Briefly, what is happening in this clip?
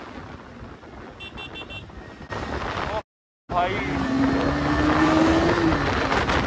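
Single-cylinder KTM 250 Duke motorcycle engine running under throttle at riding speed, with heavy wind noise.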